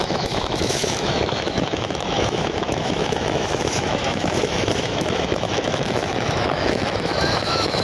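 Many fireworks going off at once: a dense, continuous crackling and popping of rockets and firecrackers. In the second half a few high whistles fall in pitch.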